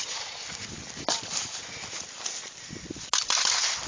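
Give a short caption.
Scattered rifle shots from AR-15-type rifles.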